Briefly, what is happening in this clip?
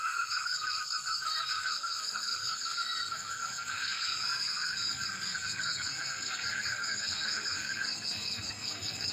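Night chorus of crickets and other insects: several steady, rapidly pulsing trills at different pitches overlapping.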